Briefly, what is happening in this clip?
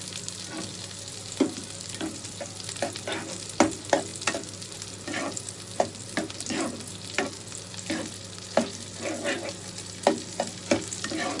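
Metal ladle stirring a simmering white sauce with mushrooms in a nonstick frying pan, with irregular clinks and scrapes against the pan over a steady sizzle.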